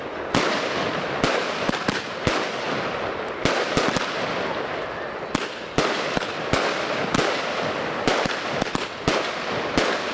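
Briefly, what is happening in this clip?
Pangu Fireworks 'Hong Kong' multi-shot consumer fireworks cake firing, with sharp shots and pops in rapid, irregular succession over a continuous hiss.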